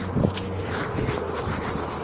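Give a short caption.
Handling noise from a covered, carried camera: irregular rubbing, scraping and knocks on the microphone, with footsteps.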